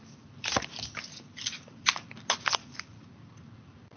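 Handling noise close to the microphone: a scatter of short clicks and crackles as something is picked up and moved, the loudest about three-quarters of a second in and a quick cluster a little past the two-second mark.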